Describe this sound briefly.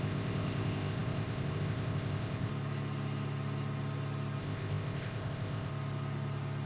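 Vertical knee milling machine running with a steady motor hum.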